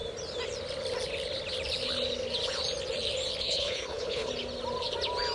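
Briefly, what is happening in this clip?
A mixed chorus of aviary birds: dense, high chirping over a steady mass of lower calls.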